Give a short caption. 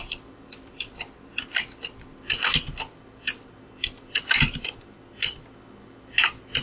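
Typing on a computer keyboard: short irregular runs of keystrokes with brief pauses between them.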